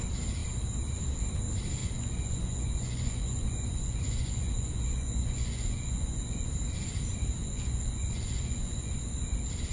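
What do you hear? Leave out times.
Steady chorus of crickets: a continuous high trill.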